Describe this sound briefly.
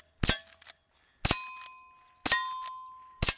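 Ruger Single Six .22 revolver firing five quick shots.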